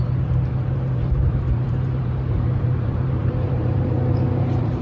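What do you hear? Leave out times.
A steady low engine hum, with a few faint bird calls.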